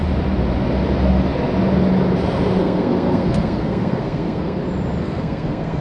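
Steady low rumble of vehicle traffic, with a deep hum that fades out about halfway through and a faint click a little after.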